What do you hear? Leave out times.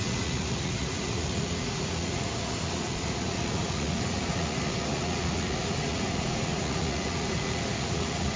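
3-in-1 shredder-type plastic recycling and pelletizing line running: a steady mechanical drone from its motors and extruder.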